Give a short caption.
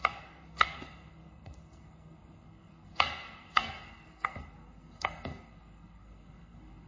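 Chef's knife slicing a cabbage wedge down onto a plastic cutting board.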